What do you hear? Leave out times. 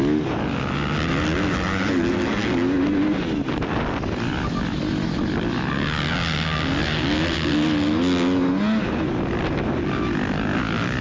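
Motocross bike engine at full race pace, revving up and dropping back again and again through corners and gear changes, with other bikes close ahead.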